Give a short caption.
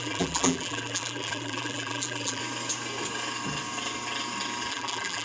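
Hardinge DV-59 turret lathe running with a steady hum while its metal levers and turret are worked by hand, giving sharp clicks and clunks.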